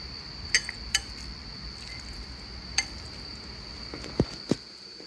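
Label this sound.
cutlery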